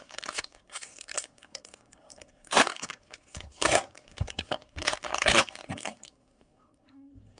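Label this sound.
card pack wrapper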